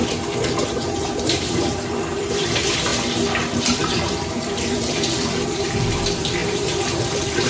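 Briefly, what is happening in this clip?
An egg frying in hot oil in a pan, sizzling and spattering steadily with many small crackles over a steady hum.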